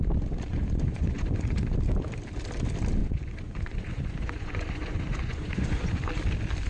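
Mountain bike rolling fast down a loose gravel track: wind buffets the camera microphone, the tyres crunch over stones, and the bike rattles and clicks. The rumble is louder for about the first two seconds, then eases off.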